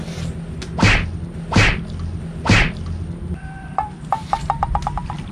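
Three sharp swishes of a fishing rod whipped through the air, a little under a second apart. About a second later comes a fast run of light clicks from the fishing tackle.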